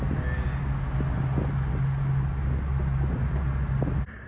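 Car engine and road noise heard from inside a moving car's cabin: a steady low drone with a few soft knocks. It cuts off abruptly near the end.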